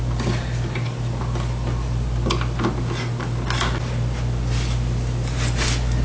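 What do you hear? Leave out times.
Screwdriver turning a switch mounting screw into a metal electrical box: a string of faint, irregular small clicks and ticks from the tip, the screw and the metal strap.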